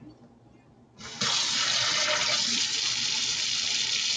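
Kitchen faucet turned on about a second in, its water stream running steadily into an empty stainless steel sink as the sink starts to fill.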